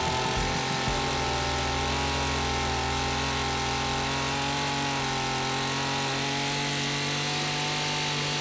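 STIHL FS26 brush cutter's engine idling steadily at an even pitch.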